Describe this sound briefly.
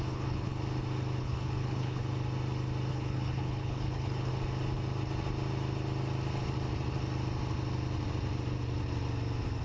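Aprilia Tuono V4 1100 RR's V4 engine heard from onboard, running at a steady low pace.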